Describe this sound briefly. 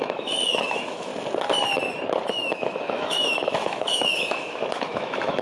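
Many fireworks and firecrackers going off at once: a dense, irregular run of bangs and crackles.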